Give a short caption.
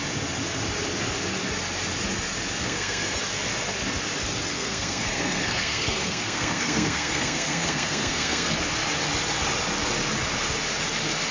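Fleischmann gauge 0 model train running on its track, heard close up: a steady, loud rolling rumble and hiss of wheels and motor.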